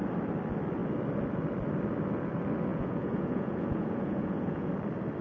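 Paramotor trike's Fresh Breeze Monster engine and propeller running in flight, a steady, unbroken drone.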